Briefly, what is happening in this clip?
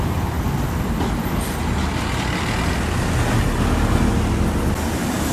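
City buses driving past in road traffic, their diesel engines running.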